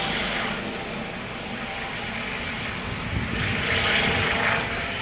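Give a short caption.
Trauma helicopter flying away overhead.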